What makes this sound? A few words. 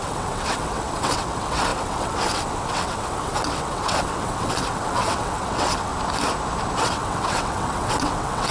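footsteps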